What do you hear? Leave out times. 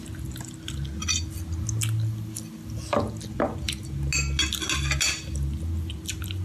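Close-miked eating sounds: spicy instant noodles slurped and chewed.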